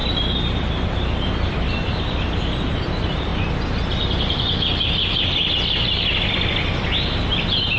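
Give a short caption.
Forest ambience.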